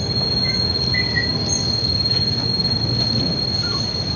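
Crickets trilling in one steady high-pitched tone, with a few faint short chirps over a low steady background hiss.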